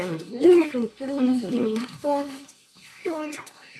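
Voices talking, broken by a short pause a little past halfway.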